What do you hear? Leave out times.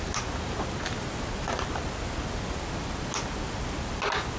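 Small scissors snipping short lengths of heat shrink tubing.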